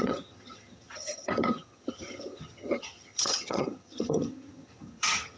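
About six sharp clinks and knocks at irregular intervals, each with a short ring: hard objects striking on a concrete floor.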